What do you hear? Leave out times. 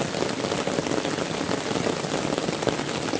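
Heavy rain falling steadily on the surface of a lake and on the leaves and ground at its edge, an even hiss with a few sharper drop hits now and then.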